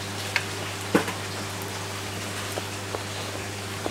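Steady hiss of running water with a low hum from the tank pumps and water flow, and two light knocks about half a second and a second in as a plastic bucket of water is lifted and moved.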